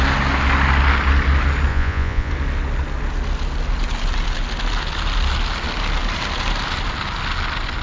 Storgaten/Östra Kyrkogatan, Umeå. Winter tyres.
Winter tyres. At first kidding then the spikes sticking to the road as cars pass by.
Umeå, Sweden, 10 February